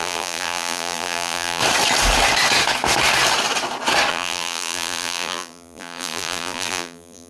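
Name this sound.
handling noises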